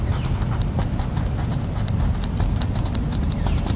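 Colouring strokes on a coloring-book page laid on a metal-mesh picnic table: a quick, irregular run of light scratchy ticks, several a second, over a steady low rumble.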